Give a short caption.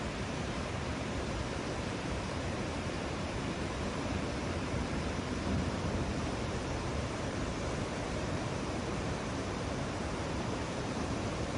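River in flood rushing past a dam and its open gate: a loud, steady rush of water with a low rumble underneath.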